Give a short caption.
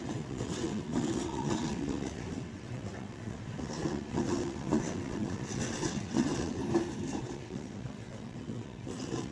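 Coaches of a departing express train rolling past, a steady rumble with recurring wheel clatter over the rail joints.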